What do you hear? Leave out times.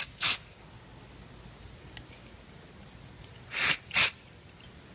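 Aerosol spray paint can hissing in about a dozen short, light bursts, singly and in quick pairs and threes, as paint is sprayed over a leaf stencil. Under it, crickets trill steadily.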